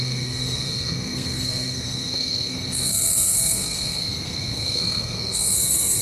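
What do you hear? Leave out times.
Evening chorus of crickets and other insects: a steady high trill without a break.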